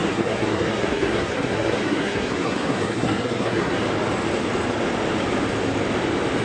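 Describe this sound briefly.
A long container freight train rolling past close by, with a steady rumble and clatter of wheels on the rails.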